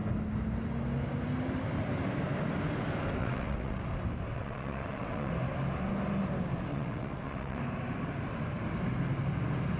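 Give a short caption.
Heavy diesel fire truck running.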